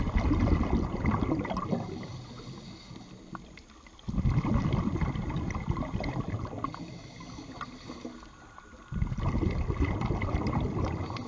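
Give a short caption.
Scuba regulator exhaust bubbles heard underwater.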